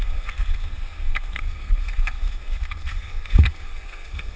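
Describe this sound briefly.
Riding a bicycle down a rough dirt trail, heard from a helmet-mounted action camera: a steady low rumble of wind and jolting, with scattered clicks and knocks from bumps.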